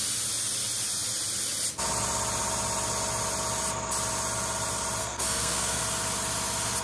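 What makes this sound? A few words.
spray gun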